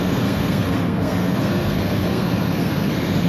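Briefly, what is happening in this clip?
Steady, loud drone of a ship's running machinery: a low hum under an even wash of mechanical noise that does not change.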